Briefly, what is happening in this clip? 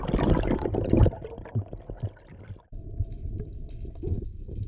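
Underwater sound through a camera housing.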